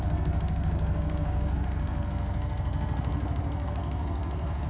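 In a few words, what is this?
washing machine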